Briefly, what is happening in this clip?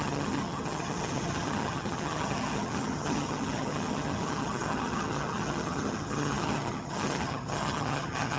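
Mine-train roller coaster running at speed along its track.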